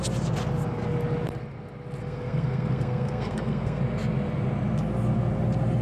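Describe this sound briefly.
Volvo L60F wheel loader's diesel engine running, heard from inside the cab while the machine drives with a load of timber on its forks, with a whine that wavers in pitch.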